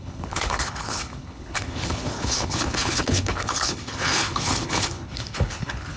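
Paper banknotes rustling as a stack of dollar bills is fanned and handled, with a few light taps and clicks, the sharpest about half a second in and near the middle.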